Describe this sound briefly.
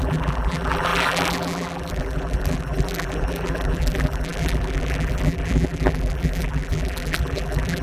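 Wind buffeting the microphone of a camera moving along a road, a steady low rumble.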